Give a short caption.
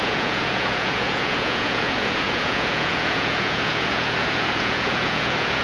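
Steady rushing of aquarium water and air equipment in a fish room, with a low electrical hum underneath; it holds constant, with no changes or separate events.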